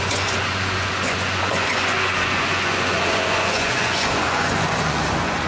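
Scattered sharp clicks and light knocks of hands handling plastic headlight bulb and housing parts, over a steady low hum.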